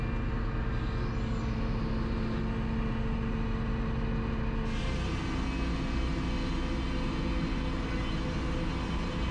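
A large circular sawmill headsaw runs with a steady machine hum. About four and a half seconds in, the blade enters the log and the harsh sound of sawing wood comes in suddenly and carries on.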